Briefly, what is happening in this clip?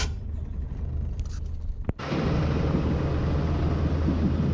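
Heavy diesel vehicle engine running with a steady low hum.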